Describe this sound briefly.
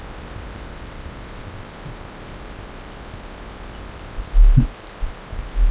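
Steady low hum and hiss from a recording microphone.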